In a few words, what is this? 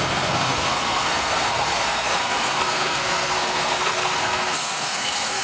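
sawmill saw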